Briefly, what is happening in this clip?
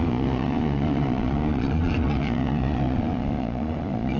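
John Deere 850K crawler dozer's diesel engine running steadily under load as it pushes sand.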